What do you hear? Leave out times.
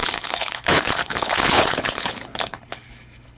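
Foil wrapper of a Bowman Draft jumbo card pack being crinkled and opened by hand.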